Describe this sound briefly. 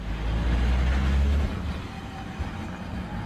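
A road vehicle passing close by.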